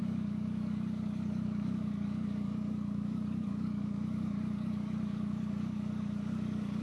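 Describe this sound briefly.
Triumph Tiger 1050 Sport's inline-three engine, breathing through an SC-Project SC1-R muffler, idling steadily.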